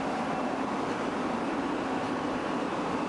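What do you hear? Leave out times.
Steady, unbroken running noise of shipboard machinery, a constant hum and hiss with a faint steady tone in it.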